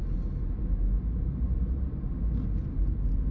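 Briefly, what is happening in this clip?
Steady low rumble of a car driving along the road: tyre and engine noise.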